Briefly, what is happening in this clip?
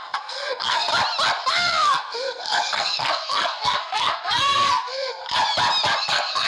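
A man laughing hard in high-pitched, squealing whoops that rise and fall in pitch.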